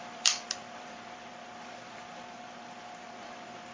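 Hammer of a stainless Marlin 336SS lever-action rifle being thumbed back to full cock: a sharp metallic click about half a second in, followed quickly by a fainter click.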